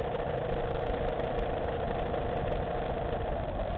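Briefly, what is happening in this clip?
Motorcycle engine running steadily while riding, heard from the bike itself; its note shifts a few times as the speed changes.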